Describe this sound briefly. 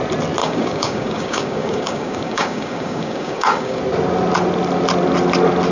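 Crunchy foam-bead slime (floam) squeezed and kneaded by hand, giving irregular crackles and small pops.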